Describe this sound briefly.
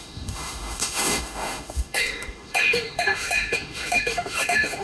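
Camp gear being handled: rustling and knocking.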